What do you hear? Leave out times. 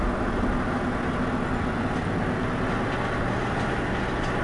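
Mercedes-Benz Citaro C2 city bus standing with its engine idling: a steady mechanical hum with a tone that comes and goes a few times, and faint ticks.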